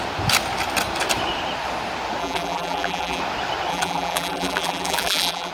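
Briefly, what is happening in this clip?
Steady outdoor background noise with a few sharp clicks and snaps scattered through it.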